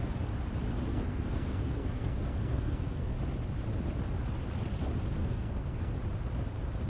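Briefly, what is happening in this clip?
Heavy, steady wind noise buffeting the microphone of a helmet-top action camera at riding speed, with the BMW R1150R's boxer-twin engine faintly beneath it.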